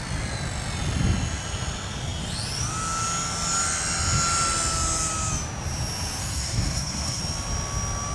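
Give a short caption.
Parkzone Typhoon 2 3D radio-controlled airplane's electric motor and propeller whining in flight overhead, the high whine rising and falling in pitch.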